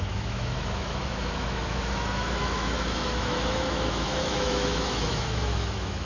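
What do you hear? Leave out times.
Engine of a Lada Niva off-roader running.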